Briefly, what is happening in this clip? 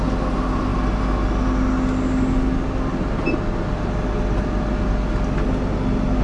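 Combine harvester running steadily, an even machine drone with a constant hum.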